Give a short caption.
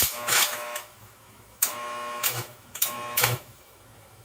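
Stick-welding arc crackling and sputtering from a Miller Thunderbolt 225 welder.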